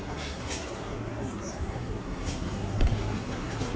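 Low rumble of a non-running 1970 Lincoln Mark III being pulled by chain out of a garage, with a few faint high squeaks about one and a half seconds in and a single knock about three seconds in.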